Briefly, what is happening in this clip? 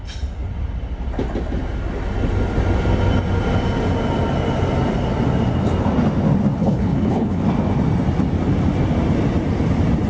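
Diesel-hauled engineering freight train approaching and passing close by.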